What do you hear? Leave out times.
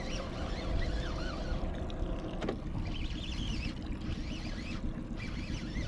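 Small boat's motor running with a steady hum, with wind buffeting the microphone and water splashing against the hull.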